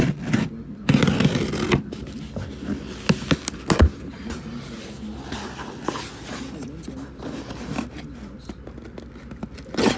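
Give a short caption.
Cardboard shipping box being torn open by hand: packing tape and cardboard flaps ripping in short bursts, with a few sharp clicks and scrapes of cardboard.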